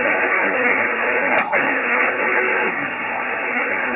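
Steady hiss of HF band noise from a Yaesu FTdx5000 transceiver's receiver in SSB, cut to a narrow voice-width band. It breaks off for a moment about one and a half seconds in, as the radio is switched from the 15 m to the 17 m band, then carries on a little quieter.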